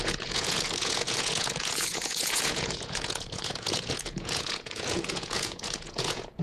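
Lay's potato chip bag crinkling loudly as it is handled and pulled open by hand at the top seal, a dense run of crackles that peaks about two and a half seconds in.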